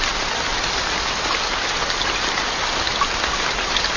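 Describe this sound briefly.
Steady rain falling into standing water on a lane: an even hiss dotted with many small, sharp drop hits.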